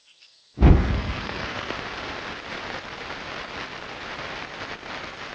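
Fireworks going off: a sudden loud bang about a second in, then continuous crackling and hissing that keeps on steadily.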